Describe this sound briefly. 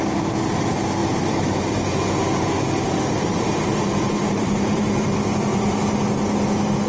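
Tractor engine running steadily at a constant hum while a grain auger carries shelled corn, tipped from a truck into its hopper, up into a bin.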